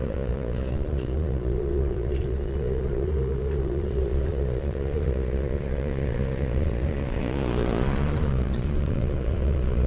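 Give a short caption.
A car driving on the road: a steady low rumble of tyre and road noise, with an engine note that drifts up and down in pitch.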